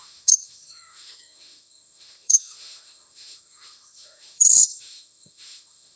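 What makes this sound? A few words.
hanging parrot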